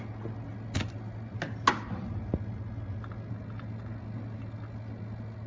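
A few sharp metallic clicks and clinks from a compression tester's threaded hose adapter being handled and unscrewed at a spark-plug hole, the loudest about two seconds in, over a steady low hum.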